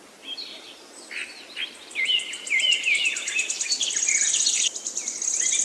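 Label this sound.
birds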